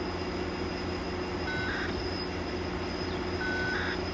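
GO Transit MPI MP40PH-3C diesel locomotive standing with its engine running, a steady low drone. Two short high chirps come about two seconds apart.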